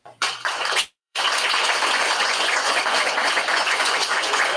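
Audience applauding: a short burst, a brief dropout just after a second in, then steady clapping.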